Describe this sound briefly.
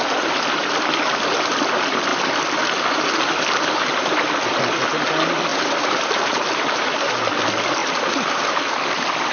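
Shallow stream water rushing and splashing past a weedy bank close by, a steady, unbroken noise.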